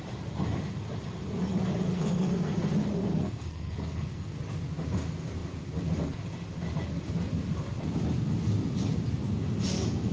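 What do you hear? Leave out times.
Passenger train running, heard from inside the carriage: a steady rumble of wheels on rails with some clickety-clack.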